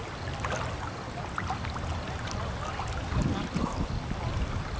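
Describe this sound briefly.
Lake water splashing and lapping close to the microphone, with wind rumbling on it.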